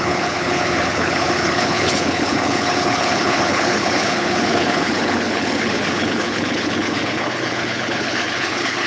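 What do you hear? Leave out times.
Amtrak passenger train pulling away, with its GE Genesis P32AC-DM diesel locomotives at front and rear running under power and the cars' steel wheels rolling over the rails: a steady, loud rumble with a held engine drone.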